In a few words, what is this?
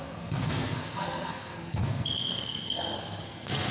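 volleyball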